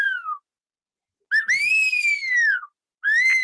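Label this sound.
whistling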